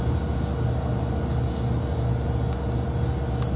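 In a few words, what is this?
ambience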